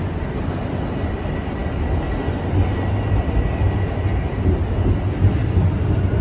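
Toronto subway train heard from inside the car: a steady low rumble of the running train that grows louder about halfway through, with a faint high whine in the middle.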